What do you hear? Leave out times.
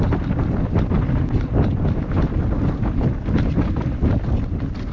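Heavy wind rush on an action camera's microphone as a mountain bike rides fast down a dirt trail, with frequent sharp clicks and knocks from the bike rattling over the ground.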